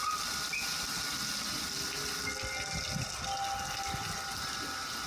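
Water showering onto a gas grill and streaming off its lid and front panel, splattering onto the paving below; a steady, even wash of water noise.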